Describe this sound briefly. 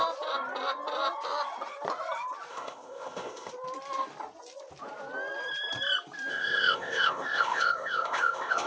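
A flock of laying hens clucking, many overlapping calls at once without a break.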